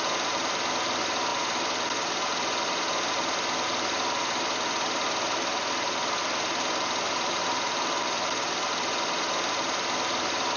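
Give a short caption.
Film projector running steadily, its mechanism making an even mechanical rattle.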